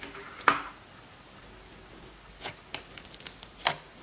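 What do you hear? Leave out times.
A plastic slime jar's screw lid being twisted off with crackly clicks.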